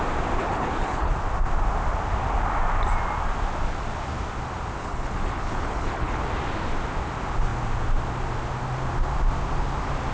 Staten Island South Beach Ambiance (facing land)
Ambiance of Staten Island's South Beach, with device facing the land and a distance boulevard (Father Capodanno Boulevard). The Atlantic Ocean sprawls behind the recording device. Fades off as an incoming plane nears (South Beach falls under Newark airspace).
Edited to remove wind noise.
Recored on 01/07/2021 with an H4n.
distant, NYC, laps, lapping, ambiance, Staten, ocean, distance, Atlantic, field-recording, beach, Island, South, waves, street, boulevard